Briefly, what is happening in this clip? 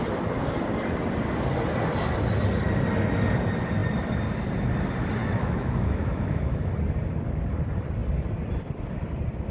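Boeing 767-300ER freighter's twin jet engines at takeoff power as it climbs out: a high whine that slowly falls in pitch over a steady roar.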